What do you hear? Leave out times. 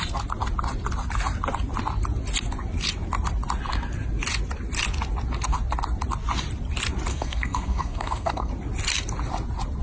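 A young macaque chewing and biting into strawberries: a steady, irregular run of wet smacking and munching clicks, with a few sharper clicks, over a low steady rumble.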